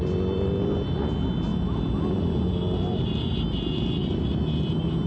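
Motorcycle engines running in slow, crowded rally traffic, heard from the saddle of a single-cylinder Royal Enfield Classic 350 among many bikes, a steady loud rumble throughout. A steady high-pitched tone comes in about a third of half a second in and holds over the engine noise.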